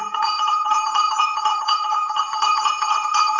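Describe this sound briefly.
Hand-shaken brass cowbell ringing, its clapper striking rapidly over a steady two-note ring.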